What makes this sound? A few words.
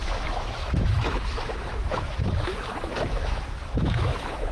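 wind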